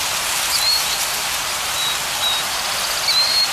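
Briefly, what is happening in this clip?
Outdoor nature ambience.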